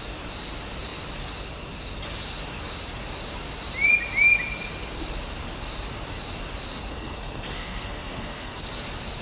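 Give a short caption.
Outdoor woodland ambience: a steady high insect drone.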